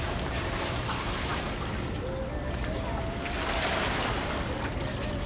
Cianjhen, Kaohsiung - water next to the pier